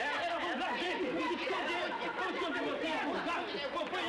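Several men's voices shouting and talking over one another at once, a loud, unbroken tangle of overlapping speech.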